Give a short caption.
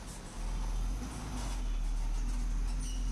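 Road traffic running past on the highway.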